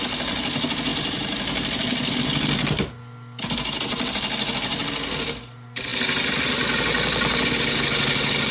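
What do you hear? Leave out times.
A gouge cutting an out-of-round bowl blank spinning on a JET wood lathe.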